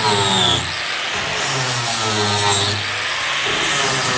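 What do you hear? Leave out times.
Corded electric angle grinder with a 60-grit sanding disc, running continuously as it is pressed against and sands bare aluminum.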